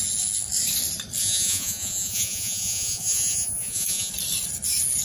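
Hobby servo motors of a small eight-servo biped robot whirring in uneven swells as it steps, with a single sharp click about three and a half seconds in.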